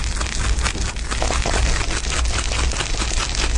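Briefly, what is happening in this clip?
Young rabbits chewing and tearing fresh grass leaves: a rapid, continuous patter of crunching bites, with the leaves rustling as they are pulled and nibbled.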